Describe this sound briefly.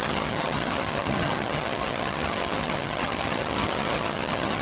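Iguazú Falls, a wide line of waterfalls plunging into the river, heard close up: a loud, steady rush of falling water.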